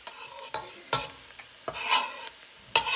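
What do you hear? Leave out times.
A slotted metal spatula scraping and stirring minced garlic around a wok in hot oil, about five strokes, with a faint sizzle beneath.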